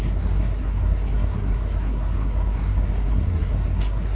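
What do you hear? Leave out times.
Steady low background hum of room noise.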